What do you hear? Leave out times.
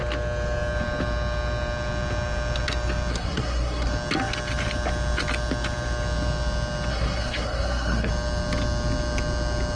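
Steady electrical hum with many overtones, unchanging throughout, with a few sharp clicks and a short scrape from hands working the wiring inside a metal electrical disconnect box.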